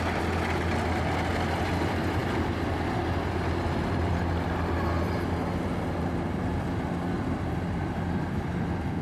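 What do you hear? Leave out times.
Kubota rice combine harvester working through standing paddy: its diesel engine and cutting and threshing gear run steadily with a strong low hum.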